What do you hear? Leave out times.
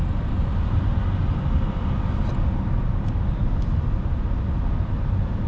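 City traffic and road noise heard from a car driving through downtown streets.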